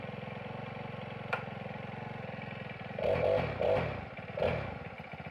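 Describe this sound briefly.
A Senix 46cc four-stroke chainsaw being pull-started from cold.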